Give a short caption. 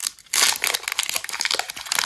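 Foil wrapper of a Pokémon TCG booster pack crinkling in the hands with scattered crackles.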